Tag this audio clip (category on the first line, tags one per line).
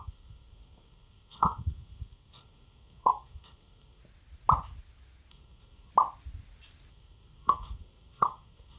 Sound effects > Human sounds and actions
popping
lips
lip